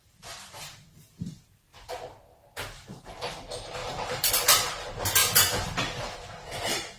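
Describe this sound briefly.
Big Shot die-cutting machine being hand-cranked to cut a thick piece of cardstock: a long run of creaks and clicks, a pause.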